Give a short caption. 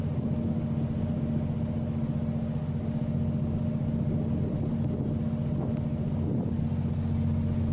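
Ferry engine running at a steady pitch: an unchanging low hum, with an even hiss of water and wind over it.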